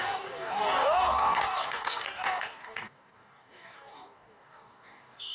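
Players and spectators shouting and cheering a goal, with a few sharp claps among the shouts; it cuts off abruptly about two and a half seconds in. Quiet outdoor ambience follows, and near the end comes a short blast of a referee's whistle.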